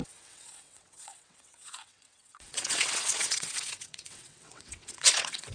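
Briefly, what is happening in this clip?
Typing on a computer keyboard: quick runs of key clicks broken by short pauses.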